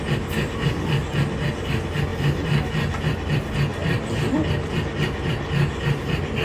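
French bulldog puppy scratching itself against a shaggy fabric mat: a steady rhythmic rasping of about five strokes a second that fades near the end.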